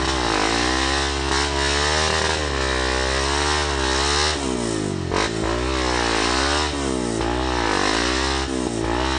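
Dirt bike engine, heard from the rider's own motorcycle, running hard on a rough trail and revving up and down with the throttle. In the second half the engine pitch rises and falls quickly, about twice a second.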